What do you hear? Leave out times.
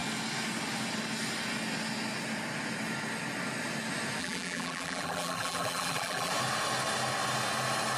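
Diesel engines of a Claas Lexion combine harvester and a Terberg 10x4 grain truck running steadily.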